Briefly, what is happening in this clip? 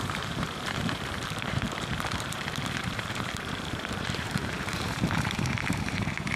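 Wood fire crackling with scattered sharp pops over a steady hiss of a cream-and-cheese potato gratin sizzling in its pan by the fire.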